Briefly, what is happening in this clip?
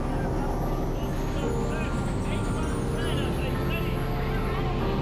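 Light aircraft engines running on the ramp, a steady drone with a high whine that slowly rises in pitch. After a cut, the same engines are heard from inside the cabin, louder and steadier.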